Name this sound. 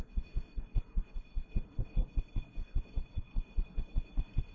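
pulsing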